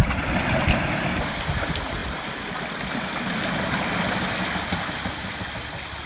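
Wheels of the six-wheeled Hunter WOLF vehicle churning and splashing through shallow water: a steady rushing-water sound that slowly fades, with a couple of low thumps at the start.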